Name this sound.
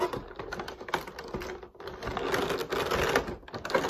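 plastic packaging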